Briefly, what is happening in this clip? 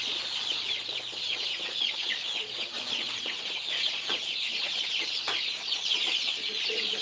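A flock of young joper chickens peeping in a dense, continuous chorus of high-pitched calls.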